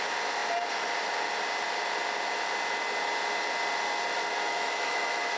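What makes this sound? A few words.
train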